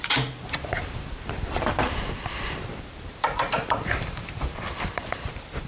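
Wood screws being turned into a cajon's plywood top with a screwdriver and bit by hand. Small irregular clicks and ticks, with a quick cluster about three and a half seconds in.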